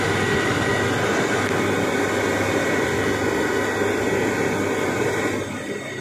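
Monoblock water pump's electric motor running steadily, freshly started after a rewind and a new mechanical seal and 6203 bearing, with a steady hum and a high whine; it runs well. A little quieter near the end.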